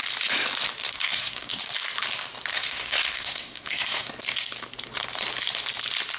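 Basketball card pack wrappers crinkling and being torn open as the packs are handled: a dense, irregular run of crackles.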